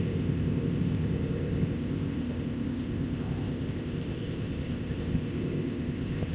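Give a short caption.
Steady, unchanging hum of a pump running to drain floodwater.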